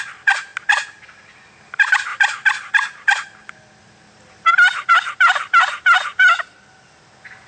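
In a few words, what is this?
turkey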